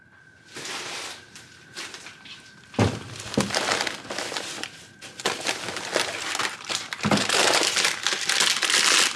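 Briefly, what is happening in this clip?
Packaging crinkling and rustling as things are handled, in irregular stretches with several sharp knocks.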